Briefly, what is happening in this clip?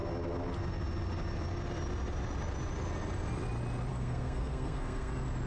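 Quest Kodiak's turboprop engine and propeller running at taxi power: a steady drone with a thin high turbine whine that drifts slowly up and down in pitch.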